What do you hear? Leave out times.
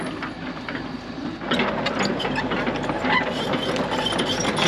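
Mini crawler excavator's diesel engine running, with metallic rattling and clanking from the machine.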